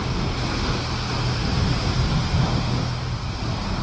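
High-pressure car-wash wand spraying water, a steady hiss with a low hum from the pump beneath.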